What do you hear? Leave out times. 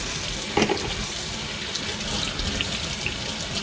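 Kitchen tap running steadily into a stainless steel sink while a small brush scrubs boiled fish bone under the stream.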